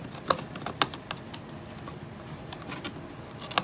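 Fingernail picking at clear packing tape stuck on a hard plastic toy fridge: a few scattered small clicks and taps.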